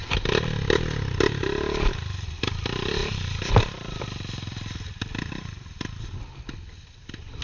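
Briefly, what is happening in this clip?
Enduro dirt bike's engine running at low revs on a rough downhill, with frequent knocks and clatter from the bike over rocks and branches.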